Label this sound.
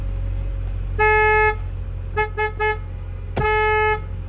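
car horn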